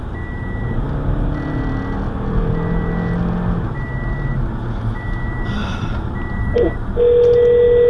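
Phone emergency-call countdown beeps: a short high beep about once a second, over steady road noise inside a moving car. Near the end a louder, lower steady tone sounds for about a second as the 911 call goes through.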